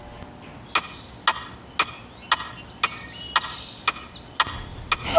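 Steady sharp ticks, about two a second, with silence between them.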